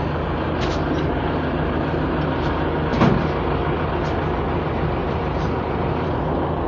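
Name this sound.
tractor engine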